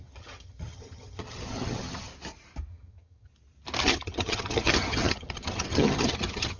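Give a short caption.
Plastic anti-static bags holding motherboards crinkling and rustling as they are handled and shuffled in a cardboard box.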